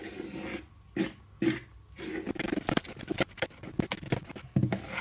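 Spoon stirring a thick rye flour and water mix in a plastic bowl, mixing a rye sourdough starter: rapid, irregular scrapes and clicks against the bowl.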